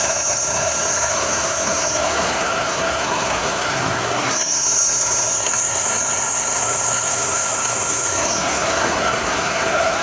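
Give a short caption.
Vertical milling machine cutting a slot in a nut with a slot drill: a steady machine hum with a high-pitched whine that drops out and comes back several times.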